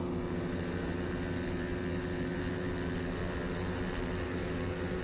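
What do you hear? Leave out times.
The Honda Vario scooter's engine runs at full throttle at high speed, a steady engine note with wind noise, held almost level while the speed climbs.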